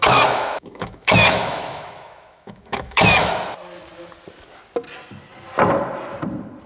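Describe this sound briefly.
Cordless nailer firing nails into pine base trim.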